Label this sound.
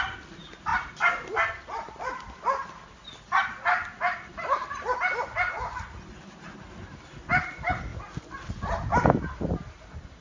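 dog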